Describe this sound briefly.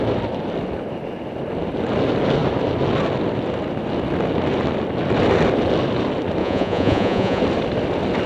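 Rushing wind on the microphone of a camera moving along a dirt road, mixed with road noise from rolling over the surface. The noise swells and eases, with a few stronger gusts.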